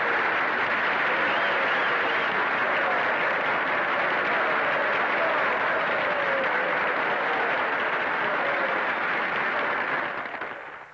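A large banquet audience applauding steadily, the clapping dying away over the last second or so.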